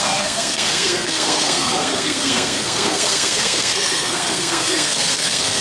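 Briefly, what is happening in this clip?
Water jet from a fire hose spraying onto burning debris, a steady hiss.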